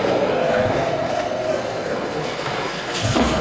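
Gym background sound of indistinct voices, with a sharp knock at the start and a heavier thud about three seconds in.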